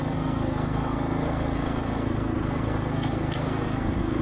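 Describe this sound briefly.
Snezhny Region SR-21 motorized all-terrain vehicle's engine running under way at a steady speed.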